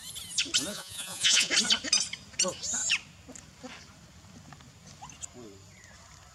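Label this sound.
monkey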